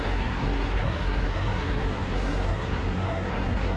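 Steady low rumble of parked semi-trucks' diesel engines idling, under an even hiss.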